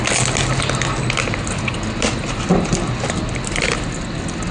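Scattered light knocks, taps and soft rustles of a person moving about a room and handling things, over a faint steady low hum that fades out about one and a half seconds in.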